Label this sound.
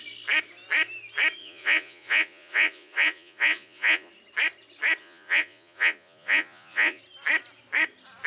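duck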